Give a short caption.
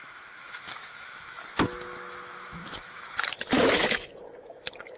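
Water rushing down a fibreglass water slide past a head-mounted action camera.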